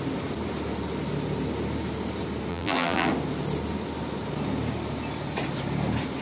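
Steady low rumble of machinery at a sugar mill's cane-unloading hoist, with a short metallic clatter about two and a half seconds in.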